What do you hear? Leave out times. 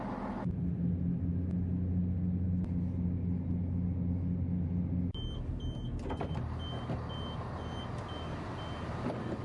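Class 170 Turbostar diesel multiple unit's underfloor diesel engines running steadily at a station platform, heard across several clips.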